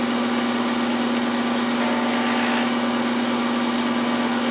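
Vacuum pump of a portable esthetic suction machine running steadily on a low setting for glass-cup lymphatic drainage: an even hum with one steady low tone over a soft hiss.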